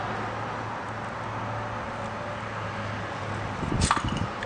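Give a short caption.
Wind buffeting the camera microphone in gusts, with scattered knocks and rustles of handling and movement.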